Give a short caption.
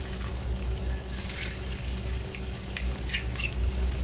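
Egg sizzling in hot oil in a nonstick frying pan while it is stirred and broken up, with a few short scrapes and taps of the utensil against the pan over a steady low hum.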